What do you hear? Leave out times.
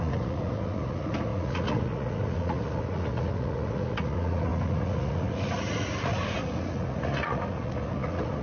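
A JCB 3DX backhoe loader's diesel engine running steadily as the backhoe digs and loads soil. Occasional sharp clanks come from the bucket and arm working.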